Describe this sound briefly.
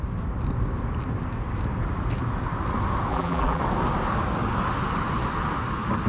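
Street traffic: a car passes.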